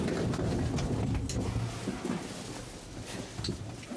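Traction elevator car running, a low hum, with a quick run of clicks and knocks over the first couple of seconds and a few more near the end.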